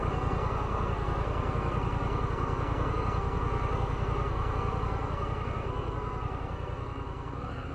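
Honda Rebel 1100's parallel-twin engine idling with an even, steady pulse, fading out near the end.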